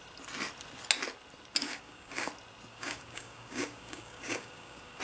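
A person chewing a mouthful of PJ Masks cereal in milk, crunchy, with a crunch about every two-thirds of a second.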